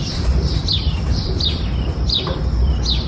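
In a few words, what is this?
bird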